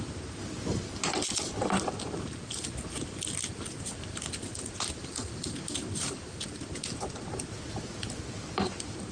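Indian giant forest scorpion feeding on a black cricket, its mouthparts crunching and tearing the cricket's body: faint, irregular crackles and clicks, with a cluster of sharper ones about one and a half seconds in.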